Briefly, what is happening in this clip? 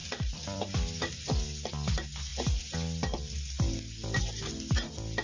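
Chilies and garlic sizzling in hot oil in a stainless steel wok, stirred with a metal spatula that scrapes and taps against the wok over and over.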